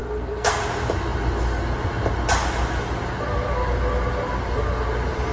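A low steady background hum with two soft clicks of handling, about one second and nearly two and a half seconds in.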